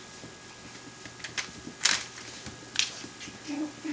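Puppies scrabbling and playing on a linoleum floor: scattered light clicks and scuffs of claws and paws.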